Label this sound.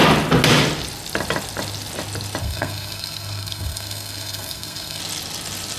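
frying pan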